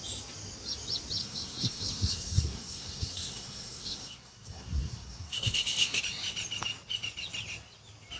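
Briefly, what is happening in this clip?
Small birds chirping in quick repeated trills, over a faint steady hiss of small fish frying in hot oil, with a few low thuds.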